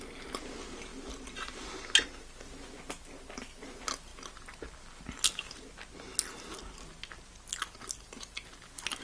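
Close-miked mouth sounds of a person chewing soft, moist matcha cake with fondant. It is quiet, with scattered short wet clicks from the mouth.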